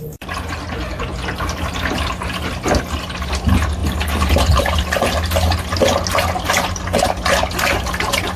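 A dog lapping water from a PetSafe Drinkwell pet fountain: quick, irregular splashes, a few a second, over the fountain's falling stream and a steady low pump hum.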